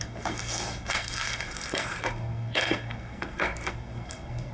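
Clear plastic packaging bag crinkling as it is handled, with several sharp clicks and knocks of small hard plastic parts against the table. The loudest knock comes near the three-second mark. A faint steady electrical hum sits underneath.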